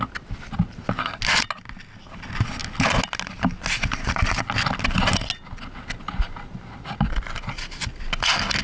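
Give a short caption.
Baby skunks rubbing and scraping against the camera: irregular bursts of scraping, rustling and light tapping as fur and bodies brush over the housing.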